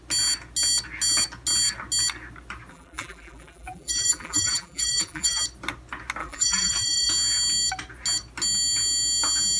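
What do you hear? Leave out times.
The buzzer on a Zircon stud-sensor circuit board beeps as a hand nears its sensing plate, the hand detected as the sensor would detect a stud.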